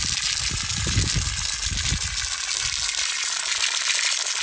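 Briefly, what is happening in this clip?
Steady rushing hiss of flowing water that starts and stops abruptly.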